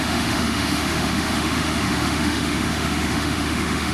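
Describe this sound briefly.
Diesel engine of heavy road-construction machinery running steadily.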